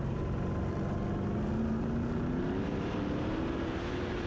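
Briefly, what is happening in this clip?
A 305 sprint car's V8 engine running on track, heard from a camera mounted on the car.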